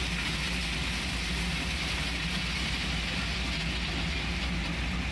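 An engine running steadily: a low hum under a constant rushing noise.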